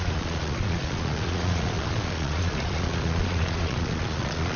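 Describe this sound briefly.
Steady rain falling on a water surface, with a low rumble underneath.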